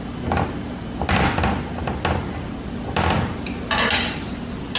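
A metal fork clinking and scraping against a skillet as it turns chicken pieces in cream sauce: a series of sharp, irregular clinks, the loudest about a second in, over a faint steady hum.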